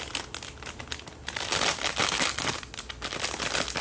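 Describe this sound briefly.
Clear plastic bag crinkling and rustling as hands work a plush doll out of it, with a few sharper crackles.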